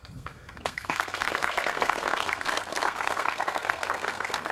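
Applause from the guests, many hands clapping together. It builds over about the first second and then goes on steadily.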